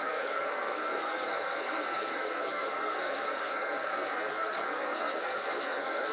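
Wok station burner running steadily under a wok of fried rice that sizzles, while a steel ladle scrapes and pushes the rice around the wok.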